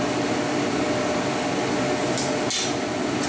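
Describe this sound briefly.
Tomatoes and luncheon meat sizzling as they stir-fry in a wok, stirred with a metal ladle.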